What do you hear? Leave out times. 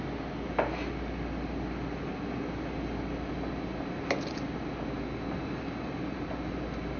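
A metal spoon clinks against a stainless steel mixing bowl a handful of times as a thick creamy filling is stirred and spooned out, over a steady hum of kitchen ventilation.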